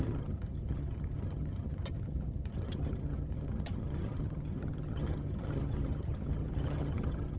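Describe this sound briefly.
Car being driven, heard from inside the cabin.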